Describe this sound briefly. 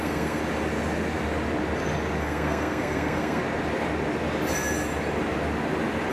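Freight cars (tank cars, boxcars and covered hoppers) rolling past: a steady, loud rumble of steel wheels on rail.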